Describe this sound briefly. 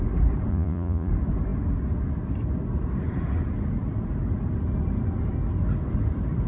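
Steady low rumble of a car driving, heard from inside the cabin: tyres on the road and the engine running at a steady cruise.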